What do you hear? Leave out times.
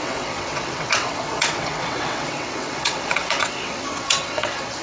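Irregular light clicks and taps of small metal parts: a single action revolver and screwdrivers being handled during disassembly, about a dozen sharp clicks, some in quick pairs.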